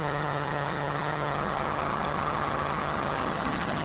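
Heavy truck diesel engine idling, giving way about one and a half seconds in to the deeper, steady running of a mobile crushing and screening plant.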